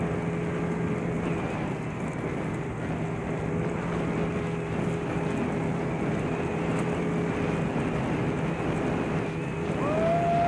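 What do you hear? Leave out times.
Snowmobile engine running at a steady cruising speed.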